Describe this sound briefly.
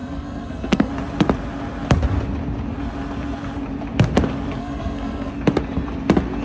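Fireworks going off.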